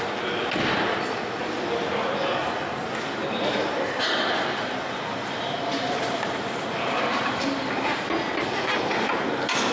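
A single sharp thunk from the Lada Vesta's body about half a second in, as the bonnet release is worked. Near the end, several light clicks and knocks as the bonnet's safety catch is freed and the bonnet is lifted, over quiet showroom room tone.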